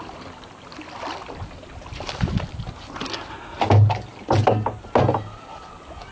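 A speared gar being hauled aboard on a bowfishing arrow, knocking against the boat and a plastic bucket: a softer thump, then three loud knocks about two-thirds of a second apart.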